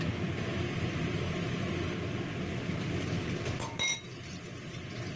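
Two sharp metallic clinks of kitchenware in quick succession about three and a half seconds in, ringing briefly, over a steady kitchen hiss that drops slightly after them.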